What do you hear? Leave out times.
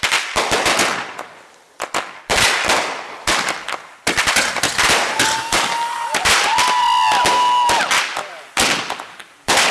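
Dragon egg crackling fireworks going off in repeated bursts of rapid sharp crackling pops, each burst fading out.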